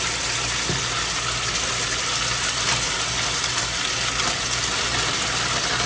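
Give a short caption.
Seasoned chicken pieces frying in hot olive oil in a nonstick pan on high heat: a steady sizzle, the pan hot enough to brown the meat rather than stew it. A few sharp clicks of metal tongs against the pan break in now and then.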